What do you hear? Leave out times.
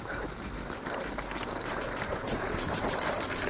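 Mountain bike rolling over a dirt trail: a steady rough rumble of tyres and bike rattle, with wind noise on the handlebar camera's microphone.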